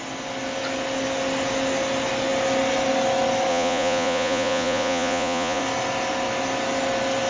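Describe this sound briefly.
Daewoo DHC400 horizontal machining center working through a pallet change. A loud hiss of air.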